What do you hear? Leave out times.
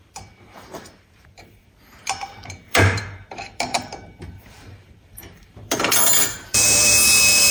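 Scattered knocks and clicks of tooling being handled.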